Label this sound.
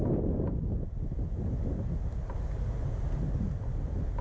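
wind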